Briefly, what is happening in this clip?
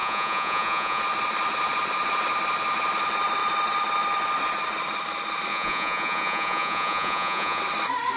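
An electric drill spinning a mixing rod in a bucket of thick clay-wax emulsion and a multichannel peristaltic flow-dividing pump running at 335 RPM, together making a steady high-pitched machine whine.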